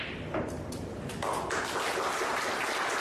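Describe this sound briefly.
A few sharp clicks.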